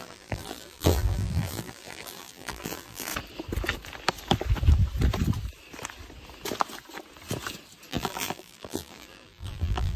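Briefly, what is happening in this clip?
Footsteps crunching and scuffing on a dirt trail covered in dry fallen leaves, an uneven run of steps.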